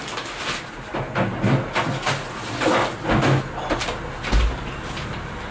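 A kitchen freezer being opened, a bag of frozen vegetables put away and the door shut: a string of knocks and rustles, the loudest pair about three seconds in, then a dull thump of the door closing.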